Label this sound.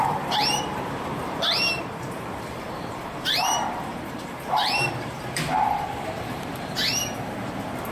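canary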